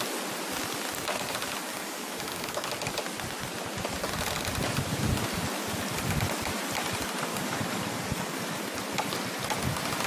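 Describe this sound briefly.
Dense, continuous crackling of frost over a steady rush of wind.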